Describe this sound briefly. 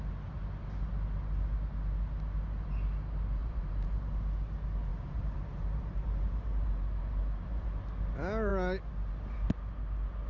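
Steady low rumble of outdoor noise.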